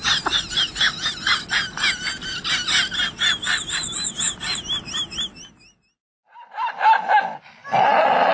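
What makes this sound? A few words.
dog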